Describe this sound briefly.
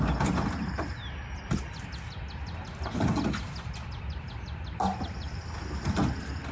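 Cherry log rounds being stacked in a pickup truck's bed: irregular wooden knocks and thuds as the rounds are set down against each other and the metal bed, with a few heavier clunks.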